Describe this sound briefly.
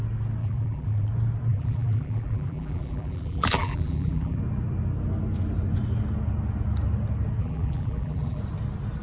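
A small metal pick scraping and ticking inside a diesel injector bore as it works out the old injector heat shield.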